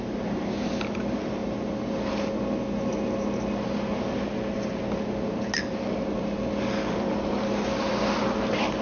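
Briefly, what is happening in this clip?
Steady low mechanical hum of room ventilation.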